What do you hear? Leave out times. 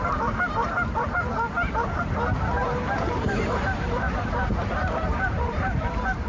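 A flock of waterbirds calling, many short calls overlapping one another without a break, over a low wind rumble on the microphone.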